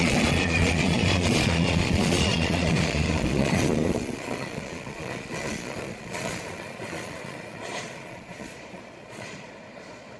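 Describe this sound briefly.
Container freight train hauled by a JR Freight ED76 electric locomotive, passing through a station at speed. The sound builds as it approaches.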